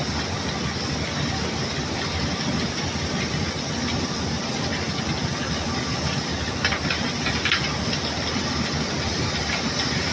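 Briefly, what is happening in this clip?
Steady rushing and rumbling as a barge is unloaded by water jet: a high-pressure hose washes crushed rock and coal down the pile and the wet gravel flows and grinds across the steel hold floor, over a heavy low rumble. Two brief clatters late on.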